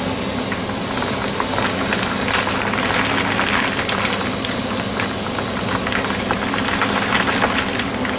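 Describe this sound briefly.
Volvo excavator's diesel engine running steadily, with scattered knocks and clatter of stones dropping from the bucket into wire gabion baskets.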